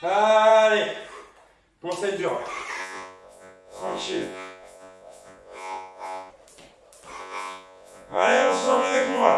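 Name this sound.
jump rope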